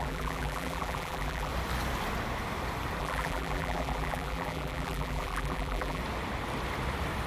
杉福村, Hsiao Liouciou Island - Waves and tides
Sound of the waves, Waves and tides
Zoom H2n MS +XY
Pingtung County, Taiwan, 1 November 2014